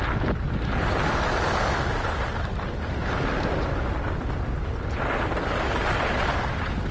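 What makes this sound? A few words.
skis on snow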